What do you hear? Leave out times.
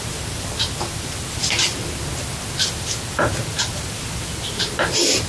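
Clear plastic bag crinkling and rustling as chocolate cookies are taken out of it, with light clicks as cookies are set down in a glass baking dish.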